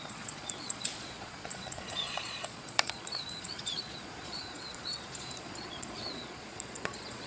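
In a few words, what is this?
bird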